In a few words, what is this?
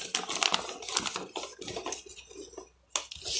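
wrapping paper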